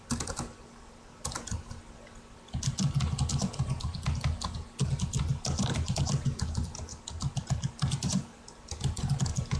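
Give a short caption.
Typing on a computer keyboard.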